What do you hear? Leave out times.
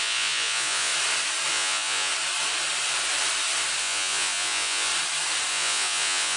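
Friction stir welding machine running a rotating tool along a seam in an aluminium plate: a loud, steady hiss with a faint low machine hum underneath.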